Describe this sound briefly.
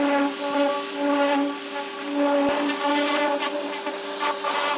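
Pressure washer jet blasting chemically softened paint and rust off a car body's sheet metal: a steady spray hiss with a whistling whine that swells and fades as the wand sweeps over the panels.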